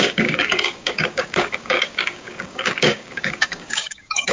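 Bar spoon stirring ice cubes in a tall glass of a gin Collins topped with sparkling water. It makes faint, rapid, irregular clinks of ice against glass.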